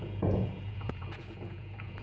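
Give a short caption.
Olive oil poured from a bottle into a plastic blender beaker.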